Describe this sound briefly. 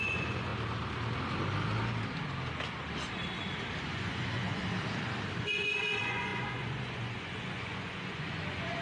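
Busy city-intersection traffic with vehicle horns honking several times.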